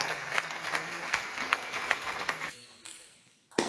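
Table tennis hall ambience: background chatter with scattered sharp clicks of ping-pong balls. It fades out about two-thirds of the way in, and a single sharp ball click comes just before the end.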